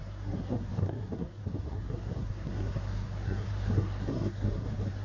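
Tractor diesel engine running steadily, driving the mounted backhoe's hydraulic pump through the PTO shaft while the boom lifts and swings. Rough, uneven wind buffeting on the microphone rides over the engine hum.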